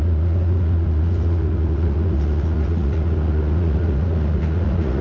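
Transit bus engine running with a steady low rumble and hum, no revving. A voice begins just at the end.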